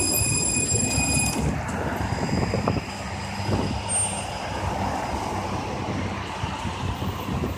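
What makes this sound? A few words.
tram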